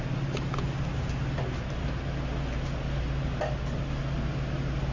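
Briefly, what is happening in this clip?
Wooden chess pieces being set down on a board and chess clock buttons being pressed: sharp, scattered knocks and clicks.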